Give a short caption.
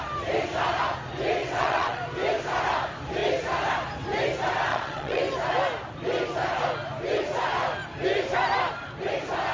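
A large crowd of protesters chanting political slogans in unison, in a steady rhythm.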